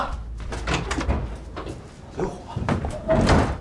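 A house door being opened, its handle and latch clicking, with a man's brief spoken words.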